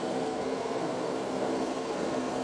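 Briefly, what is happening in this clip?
Bombardier Q400's Pratt & Whitney PW150A turboprop engines and propellers running at a steady drone, heard from inside the cabin, with a few steady humming tones and no change in pitch.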